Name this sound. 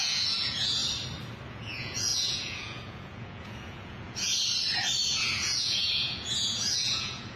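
parrot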